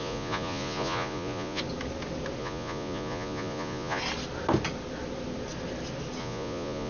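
Small clicks and taps of hands handling ribbon pieces and a hot glue gun on a craft table, with one louder knock about four and a half seconds in as the glue gun is set down. A faint steady hum runs underneath.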